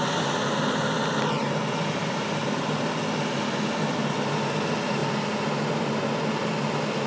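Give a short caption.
Hitachi EX200LC-5 excavator's six-cylinder diesel engine running steadily while its hydraulic boom, arm and bucket are worked.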